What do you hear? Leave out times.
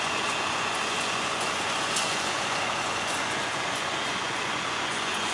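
A utility bucket truck's engine running steadily.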